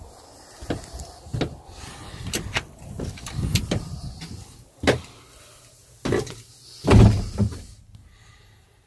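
A string of knocks and thumps from someone stepping about and handling things aboard a small fiberglass cabin boat, passing through the cabin doorway; the loudest thump comes about six and a half seconds in.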